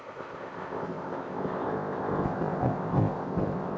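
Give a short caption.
Thunder rolling.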